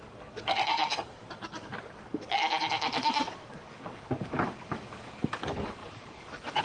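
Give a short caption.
Goats bleating over and over.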